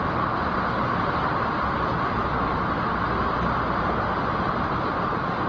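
Steady road and wind noise of a moving vehicle, an even rushing hiss with a low rumble underneath that holds level throughout.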